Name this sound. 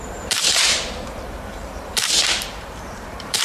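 rifle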